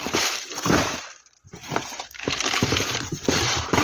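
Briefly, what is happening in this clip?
Unboxing noise: a cardboard box being opened and shrink-wrapped trays of cup noodles handled, a dense crinkling and rustling of plastic wrap and cardboard. It breaks off abruptly several times.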